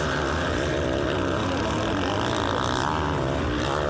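Several motocross bikes' engines revving at once, their pitches rising and falling as the riders work the throttles around the dirt track.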